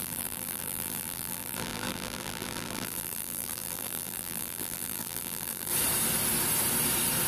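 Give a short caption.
Sawmill band saw running steadily.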